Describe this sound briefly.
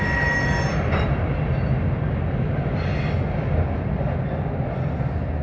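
Covered hopper cars of a BNSF grain train rolling past with a steady rumble of wheels on rail.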